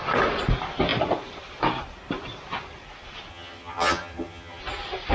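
Scattered knocks and scrapes of a caver clambering through a tight rock passage: boots and gear bumping and rubbing against the rock. The loudest knock comes about half a second in, with another clear one about four seconds in.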